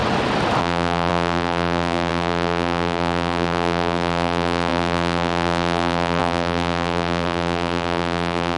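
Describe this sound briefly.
Clubmans racing car engine pulling hard on the throttle, picked up by an onboard camera and buried in heavy wind rush over the open cockpit.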